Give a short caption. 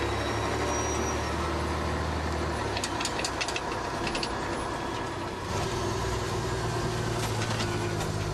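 Fire engine's diesel engine running under way, heard from inside the cab, with road noise and scattered rattling knocks. The engine note changes pitch a couple of times as the truck shifts or changes speed.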